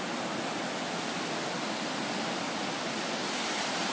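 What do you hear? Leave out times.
Ocean surf.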